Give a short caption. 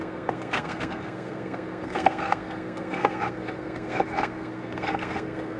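Kitchen knife slicing a baked biscotti log on a plastic cutting board.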